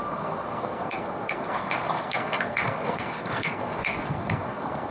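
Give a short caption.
Small wooden cat figures clicking and knocking against each other and the glazed plant pot as a toddler's hands move them.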